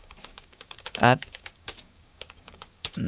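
Typing on a computer keyboard: a string of quick, light key clicks as text in a code editor is deleted and retyped.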